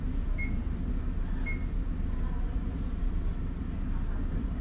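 Steady low running rumble of a Taiwan Railways DRC1000-series diesel railcar at just over 30 km/h, heard from inside the car. Two short high-pitched chirps come about a second apart near the start.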